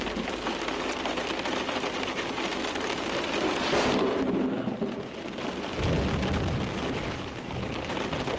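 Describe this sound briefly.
Heavy thunderstorm: a dense downpour of rain and hail.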